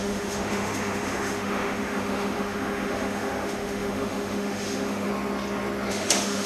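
Steady machine hum, one low tone with its overtones over a faint hiss, with two sharp clicks a little after six seconds in.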